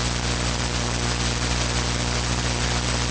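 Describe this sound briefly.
Steady electrical hum with a hiss over it and a thin high whine: noise in the recording itself, the sound problem that the uploader flags for this video.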